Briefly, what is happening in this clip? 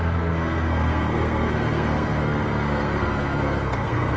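Zontes X310's single-cylinder engine running steadily while the motorcycle cruises.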